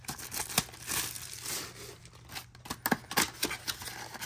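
Cardboard trading-card box being opened by hand: flaps pulled and folded back, with rustling, scraping and a few sharp clicks and snaps.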